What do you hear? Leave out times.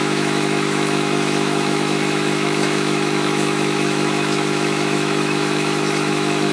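Steady low electrical hum of running aquarium equipment.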